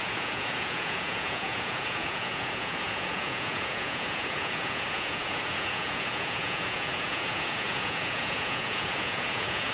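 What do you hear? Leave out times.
Heavy rain falling in a steady downpour.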